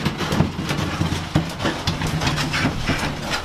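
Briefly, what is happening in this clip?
Wooden bed frame knocking and clattering as it is carried.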